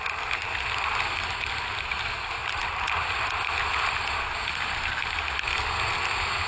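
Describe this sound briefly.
Steady rush of water and wind from a kiteboard skimming choppy water, heard through an action camera's waterproof housing, with many small ticks throughout.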